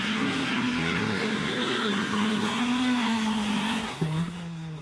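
John Deere 4050 pro stock pulling tractor's turbocharged diesel engine running at full throttle under the load of the weight sled, its pitch wavering up and down. About four seconds in the throttle comes off at the end of the pull, and the engine note drops and quiets.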